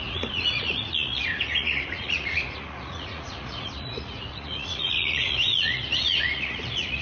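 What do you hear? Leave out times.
Songbirds singing in a morning dawn chorus.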